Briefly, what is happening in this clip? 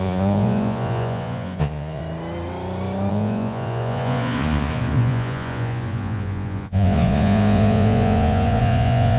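Metro 6R4 Group B rally car's V6 engine at full throttle, its pitch climbing through the revs and dropping at each gear change.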